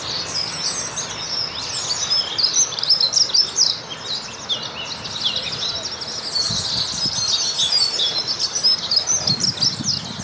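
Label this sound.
songbirds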